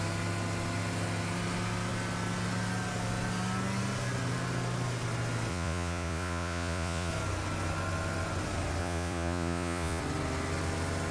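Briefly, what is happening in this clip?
Snowmobile engine running at speed, its pitch rising and falling as the throttle changes.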